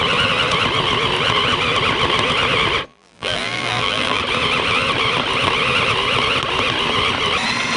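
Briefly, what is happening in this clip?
Genesis cordless drill driving a 1-inch spade bit into a wooden block: a steady motor-and-gear whine with a precise gear sound.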